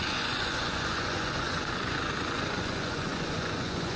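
Helicopter turbines and rotors running steadily and loudly while one helicopter hovers low and descends to land.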